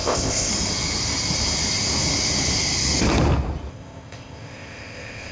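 A train's pneumatic sliding doors closing: a short beep, then a loud hiss of air for about four seconds, ending in a heavy thud as the doors shut.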